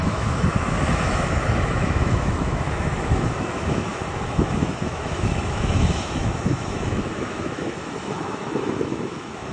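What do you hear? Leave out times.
Boeing 737-800's twin CFM56-7B turbofan engines running at taxi power as the airliner rolls past.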